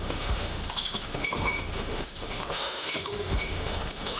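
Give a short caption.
Eating palabok noodles: chewing and slurping, with a metal spoon and fork clinking and scraping on ceramic plates throughout.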